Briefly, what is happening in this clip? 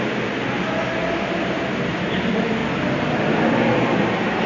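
Steady rushing background noise, as of a fan or ventilation, with faint low murmuring here and there.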